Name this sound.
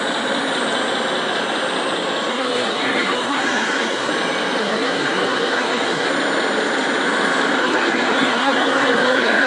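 RC excavator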